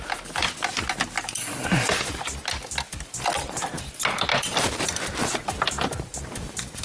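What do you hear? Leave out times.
Hand ratchet and socket clicking and clinking as they are fitted onto the steering wheel's centre bolt and the bolt is tightened. The metal clicks are irregular.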